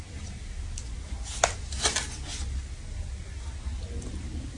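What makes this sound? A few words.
ruler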